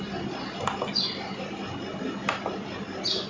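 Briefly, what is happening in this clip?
A small bird chirping.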